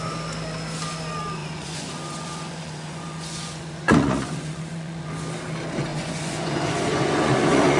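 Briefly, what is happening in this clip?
Diesel engine of heavy waste-collection equipment running steadily while a backup alarm beeps.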